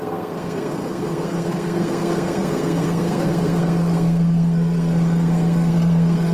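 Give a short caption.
Trennjaeger VCT400HA heavy-duty circular cold saw running and cutting through metal stock under coolant.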